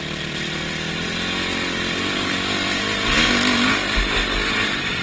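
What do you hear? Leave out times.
Single-cylinder four-stroke KTM motocross bike engine revving hard and backing off again and again, its pitch climbing and dropping as the throttle opens and closes.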